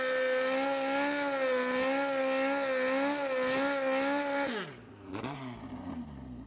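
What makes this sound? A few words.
car engine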